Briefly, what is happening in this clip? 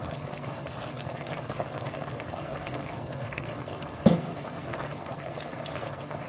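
Fish curry simmering in an aluminium pot: a steady bubbling with small crackles.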